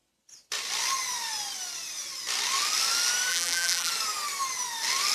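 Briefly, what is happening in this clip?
Corded electric drill run in bursts: the motor whine climbs in pitch as it speeds up and sinks as it spins down. Two short runs come first.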